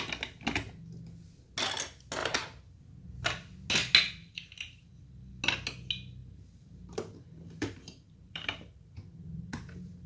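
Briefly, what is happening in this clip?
Plastic Lego Duplo bricks clicking and clacking as hands set them down and press them onto a baseplate and onto each other. The clicks are sharp and irregular.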